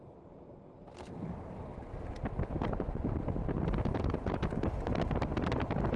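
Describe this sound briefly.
Wind and road noise of a moving car, buffeting the microphone.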